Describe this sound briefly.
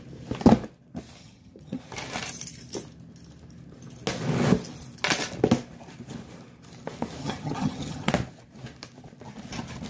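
Cardboard shipping box being opened by hand: irregular rustling, scraping and knocking of the cardboard and its flaps.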